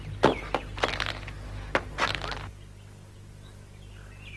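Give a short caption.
Birds chirping over a low steady hum.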